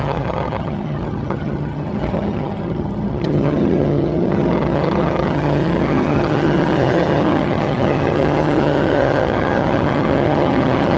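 Small motorcycle engine running under the rider. About three and a half seconds in it gets louder as the bike pulls away onto the road, then its note rises as it accelerates.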